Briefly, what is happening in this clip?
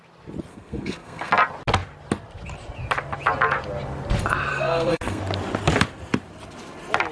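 A vaulting pole's tip knocking sharply as it is planted into an uncushioned vault box, a few separate knocks.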